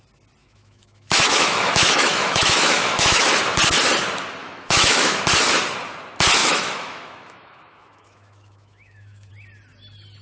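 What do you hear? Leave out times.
Mauser C96 pistol firing.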